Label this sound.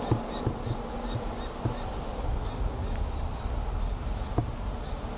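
insect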